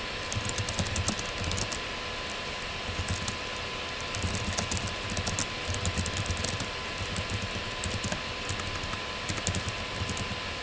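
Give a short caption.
Typing on a computer keyboard: a long run of fast, uneven key clicks with a few short pauses, faint, over a steady low hum.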